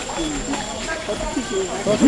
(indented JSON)
{
  "title": "Kamaloea, Suriname - maisakriki - women walking to their fields",
  "date": "2000-05-08 08:06:00",
  "description": "maisakriki - women walking to their fields. They are educated in better ways to grow crops and save the forest (instead of slash and burn)",
  "latitude": "4.21",
  "longitude": "-55.44",
  "altitude": "87",
  "timezone": "America/Paramaribo"
}